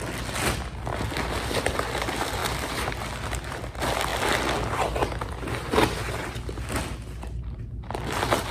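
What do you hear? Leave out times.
Plastic packaging and paper stuffing crinkling and rustling as a new handbag is unwrapped by hand.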